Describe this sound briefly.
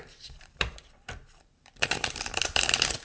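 A deck of oracle cards being shuffled by hand on a wooden table.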